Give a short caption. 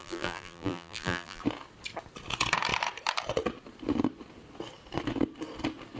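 A person crunching and chewing hard, clear ice cubes close to a clip-on microphone.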